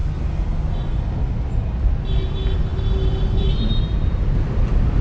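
Street traffic rumble with a vehicle horn held for about a second and a half near the middle.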